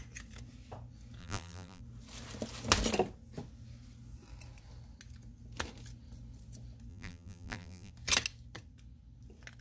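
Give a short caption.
Hand cleaning of an old GE bench grinder's housing: irregular scraping and scratching, with scattered clicks and taps of a tool against it.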